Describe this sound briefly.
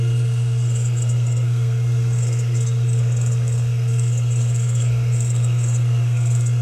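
Air Cool ceiling fan with a footprint-vent motor housing running, its motor giving a steady low hum.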